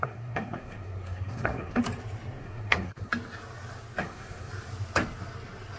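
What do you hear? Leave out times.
Wooden spatula stirring chopped kumquats and sugar in an enamel pot for jam, with irregular scrapes and knocks against the pot, over a steady low hum.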